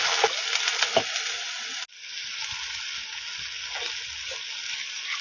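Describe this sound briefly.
Hot oil sizzling steadily in a black iron kadhai as masala fries in it.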